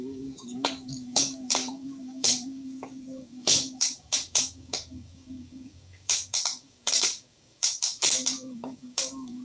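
Open wood fire roasting corn cobs, crackling with sharp, irregular pops. A low steady hum runs underneath and cuts out for a couple of seconds past the middle.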